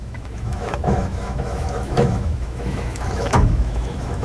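Tubing cutter being turned around a copper cold-water supply pipe, its wheel scoring the copper with faint, uneven scraping.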